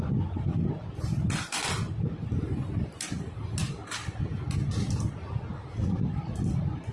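A round metal sieve spinning on its rim on a hard tile floor, a rattling, rolling rumble as it whirls and wobbles down, with sharp metallic clicks as it is flicked, knocked or lands.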